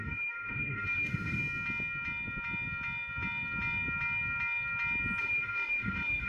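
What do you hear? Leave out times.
Railroad crossing bell ringing without a break, rapid even strokes on a steady metallic tone, over a low gusty rumble of wind on the microphone.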